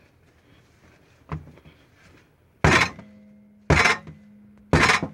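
Yeasted bread dough being beaten down onto a stone countertop by hand during kneading: a soft knock about one and a half seconds in, then four heavy thuds about a second apart.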